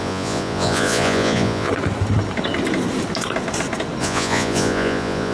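A cluster of light clicks and short scraping rustles, from about half a second in until about four and a half seconds in: hands shifting their grip on a miniature's holder and handling a fine paint brush.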